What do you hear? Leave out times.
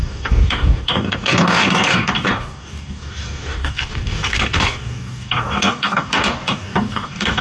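Metal clicks, knocks and scrapes of a steel lower shock bolt, spacer and nut being worked into a sway-bar bracket by hand. The sounds come in scattered bursts.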